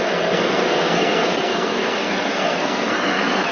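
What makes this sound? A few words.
paint booth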